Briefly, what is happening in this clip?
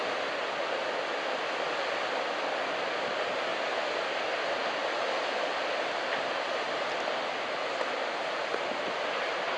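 Steady rushing noise of large ocean waves breaking, with strong wind.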